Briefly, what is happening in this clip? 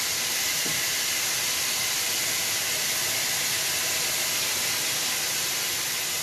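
Ivatt Class 2MT 2-6-2 tank locomotive letting off steam.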